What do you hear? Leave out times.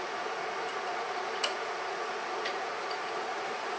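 A few light clicks and taps from hands handling a small electric air compressor that is switched off, over a steady faint hum.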